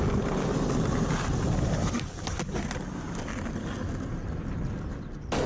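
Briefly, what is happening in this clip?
Skateboard wheels rolling over smooth concrete, a continuous rumble, with a few sharp clacks from the board.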